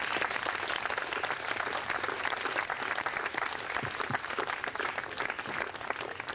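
Audience applauding, many hands clapping steadily, easing off slightly near the end.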